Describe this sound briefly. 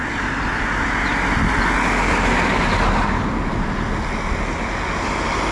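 Road traffic.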